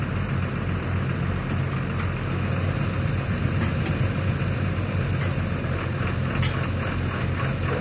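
A tractor's diesel engine idling steadily. A few faint clicks or knocks sound over it, the clearest about six seconds in.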